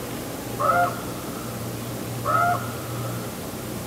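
Two short orca (killer whale) calls heard underwater through a hydrophone, about a second and a half apart, each a brief rising-then-level cry, over a steady low hum.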